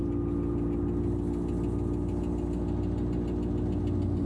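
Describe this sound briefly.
Tractor-powered wheat thresher running steadily as wheat sheaves are fed in: the tractor engine and the thresher make one loud, continuous mechanical din.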